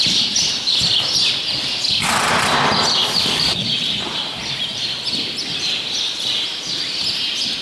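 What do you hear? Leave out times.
Many small birds chirping busily and without a break.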